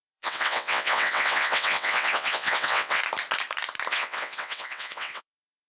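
Applause: many hands clapping densely for about five seconds, starting suddenly about half a second in and cutting off abruptly.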